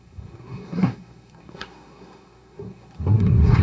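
Handling noise of plastic action figures being picked up and moved: faint rustles and a small click, then a low rubbing rumble near the end as hands come close to the microphone.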